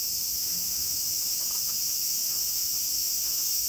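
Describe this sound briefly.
Loud, steady, high-pitched insect chorus shrilling without a break.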